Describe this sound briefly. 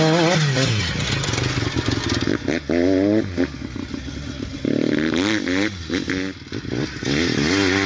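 Single-rotor Wankel engine of a Hercules rotary dirt bike being ridden hard. It revs up in several rising pulls, and the pitch drops back between them as the throttle is eased or a gear changes.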